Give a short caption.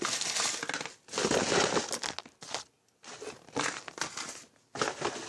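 Handling noise: irregular bursts of crinkling and rustling with short pauses between them.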